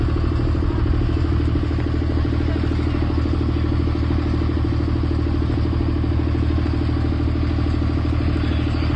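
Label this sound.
engine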